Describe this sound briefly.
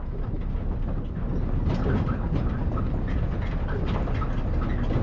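Moving vehicle's rumbling road noise with many small rattles and clicks, as from a ride over rough ground.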